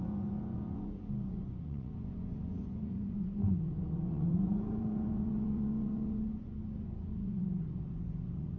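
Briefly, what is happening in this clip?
Dodge Challenger R/T's 5.7-litre HEMI V8 heard from inside the cabin while driving at highway speed, over a steady low road rumble.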